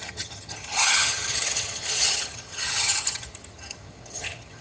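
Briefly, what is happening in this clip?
Hands handling plastic slime containers: rustling and scraping of plastic in a few bursts.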